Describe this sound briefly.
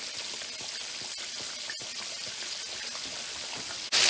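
Breaded chicken breasts deep-frying in hot oil over medium heat.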